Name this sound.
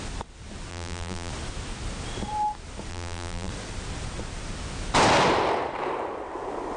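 rifle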